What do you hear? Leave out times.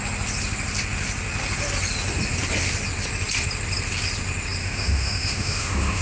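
Insects trilling steadily in the mangroves over the low, steady hum of a boat's engine, with a few sharp clicks.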